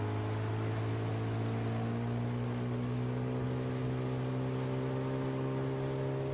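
Boat motor running under way, its pitch rising slowly and steadily as it picks up speed.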